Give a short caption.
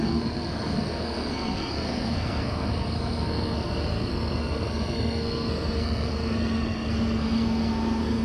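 Doosan DX225LCA hydraulic excavator's diesel engine running under working load, a steady drone throughout.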